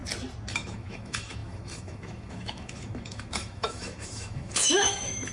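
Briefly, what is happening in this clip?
Eating noises at a table.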